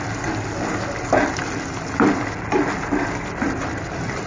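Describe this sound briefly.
A black spatula scraping through thick tomato masala and knocking against the sides of a nonstick pot as it is stirred, in irregular strokes over a steady low hum.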